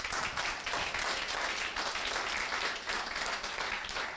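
Audience applauding, many hands clapping in a dense patter that starts all at once and begins to fade near the end.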